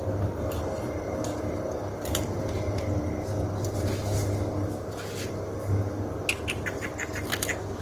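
Scattered small clicks and taps over a steady low hum, with a quick run of about six clicks close together near the end.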